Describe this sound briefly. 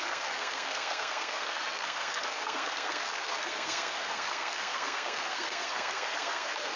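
Creek water running steadily over a rocky bed, an even rush of flowing water.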